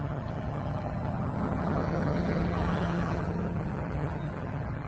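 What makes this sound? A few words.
horn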